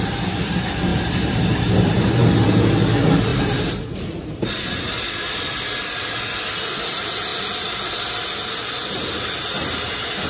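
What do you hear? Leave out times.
ABS core slitting machine running, its motor-driven circular blade cutting into a rotating ABS plastic core: a steady hissing, grinding noise.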